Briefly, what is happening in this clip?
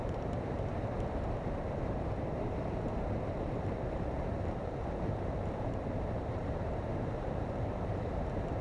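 Motorcycle cruising at highway speed: a steady rush of wind on the microphone, with engine and road noise underneath.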